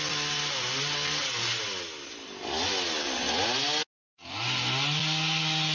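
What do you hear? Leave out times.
Two-stroke gasoline chainsaw cutting branches of a storm-felled tree, its engine pitch rising and falling as it is revved and loaded in the wood. The sound breaks off briefly several times.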